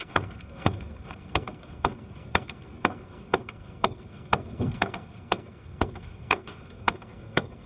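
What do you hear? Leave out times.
Hand hammer striking a concrete cinder block wall, breaking through the block's inner web.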